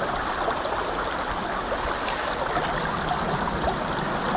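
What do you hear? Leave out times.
Shallow, stony river flowing with a steady rush and gurgle.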